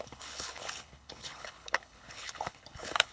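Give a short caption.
A bare hand mixing chopped pig head pieces with dry seasoning in a stainless steel bowl: irregular wet squishes and clicks as the meat and bone shift against each other and the metal.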